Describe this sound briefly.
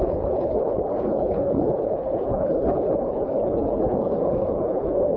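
Waterfall rushing close by as a steady loud rush of water.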